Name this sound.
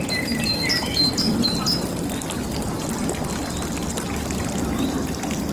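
songbird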